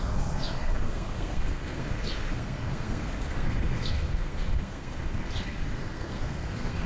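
Wind buffeting the microphone of a moving bike-mounted camera: a loud, uneven low rumble. A bird gives short high chirps in the trees, a few near the start and then one about every second and a half.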